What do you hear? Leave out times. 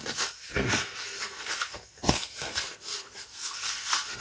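Cardboard shipping box being handled and its flaps opened.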